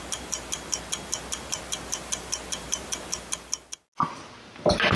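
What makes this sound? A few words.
clock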